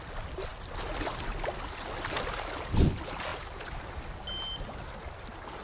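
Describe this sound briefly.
Dental LED curing light beeping while it hardens bracket adhesive.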